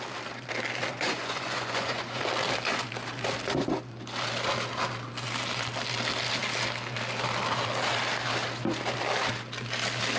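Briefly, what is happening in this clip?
Tissue paper crinkling and rustling as it is pulled open and lifted off a wrapped package, with many sharp clicks and taps of handling.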